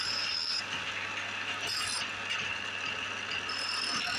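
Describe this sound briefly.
Wood lathe running with a hand chisel scraping and cutting the spinning wooden workpiece: a steady rasping hiss over the machine's constant low hum, with a couple of brief high-pitched squeals as the tool bites.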